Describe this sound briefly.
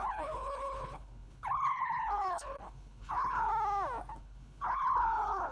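Young beagle puppies whimpering.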